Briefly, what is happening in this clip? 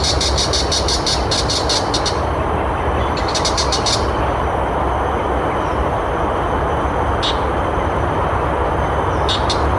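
Tiger shrike calling.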